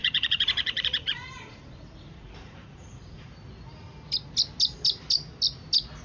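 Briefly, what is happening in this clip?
Lure-call recording of the small babbler sold as the 'wambi mini': quick series of sharp, repeated chirps mixed with buzzy trills.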